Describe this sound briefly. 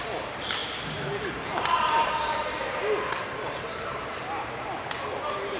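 Badminton rackets hitting shuttlecocks and court shoes squeaking and stepping on a wooden sports-hall floor during a footwork and hitting drill. The sharp hits and squeaks come irregularly, echoing in the large hall.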